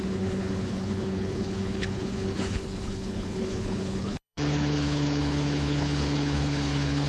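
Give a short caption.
Pontoon boat's outboard motor running steadily under way.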